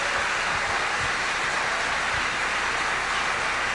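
Steady, even hiss-like background noise with no distinct events, holding at one level throughout.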